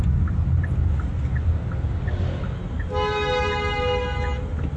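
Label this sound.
car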